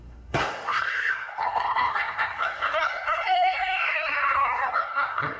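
A handheld confetti cannon (party popper) goes off with one sharp bang about half a second in, followed by two girls screaming and cheering in long, rising and falling shrieks.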